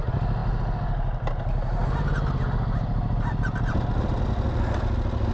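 Motorcycle engine running steadily at low speed as the bike rolls slowly along, a constant low drone.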